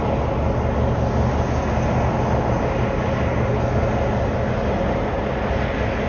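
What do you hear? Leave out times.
Diesel locomotive engine running steadily as a single locomotive moves along the line, a low, even hum with no horn or bell.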